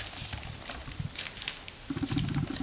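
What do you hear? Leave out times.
Three-week-old Border Collie puppies play-fighting: quick scrabbling and rustling of paws on a blanket and newspaper.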